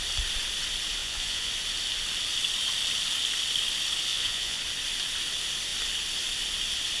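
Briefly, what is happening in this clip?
Waterfall water rushing steadily over rock.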